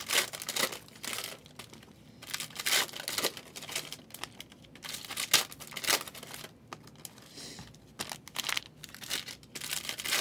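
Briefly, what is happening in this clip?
2023 Prizm football trading cards being handled and flicked through one by one, card sliding against card in a run of short, irregular rustling strokes.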